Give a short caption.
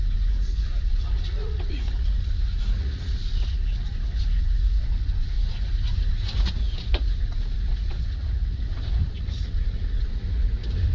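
Vehicle engine heard from inside the cabin.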